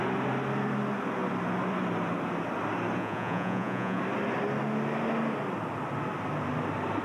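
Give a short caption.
Diesel engine of a SEPTA transit bus pulling away.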